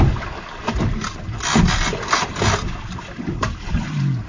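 Two-speed fishing reel ratcheting and clicking in quick, uneven runs while a hooked shark is fought on the line.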